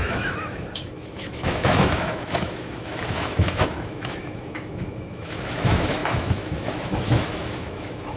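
Nylon cat tunnel rustling and crinkling as a cat scrambles through it and shoves it across the floor, with scattered soft knocks from its wire frame. The sound comes in uneven spells, loudest at the start and again about one and a half seconds in.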